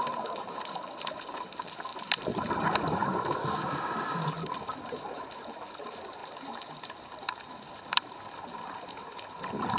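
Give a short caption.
Underwater sound from a diver's camera.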